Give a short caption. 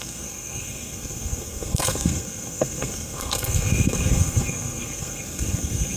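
Handling noises at a homemade water-rocket launcher and its floor pump.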